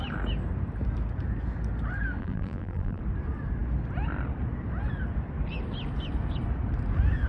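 Young mute swans (grey cygnets) peeping: short high whistled peeps in quick runs of three or four, with a few lower gliding whistles in between, over a steady low rumble.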